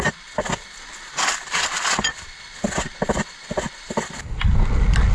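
Cleaver chopping chicken thighs on a wooden cutting board: irregular knocks of the blade striking the wood. About four and a half seconds in, a loud low rumble takes over.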